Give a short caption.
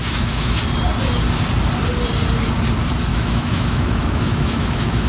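Steady rustling from puppies tussling on grass and a hand rubbing their fur, over a low rumble.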